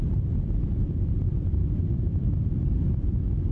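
A car being driven along a narrow country road: a steady low rumble of engine and tyre noise.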